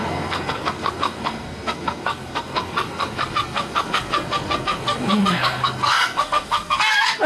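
Chickens clucking in a rapid, steady run of about five short clucks a second, with a louder call about six seconds in and rising calls starting near the end.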